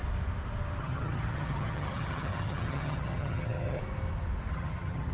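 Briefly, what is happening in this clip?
Steady street traffic rumble.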